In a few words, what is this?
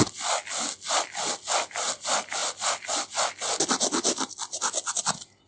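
brush scrubbing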